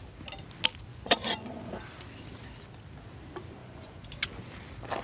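Snail shells being cracked open with a curved knife blade on a stone slab: a handful of sharp, irregular clicks and knocks.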